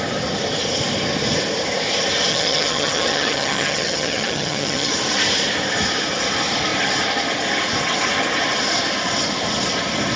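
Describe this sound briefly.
Rebuilt Bulleid West Country class steam locomotive 34027 Taw Valley working up a bank, its exhaust and steam sounding continuously.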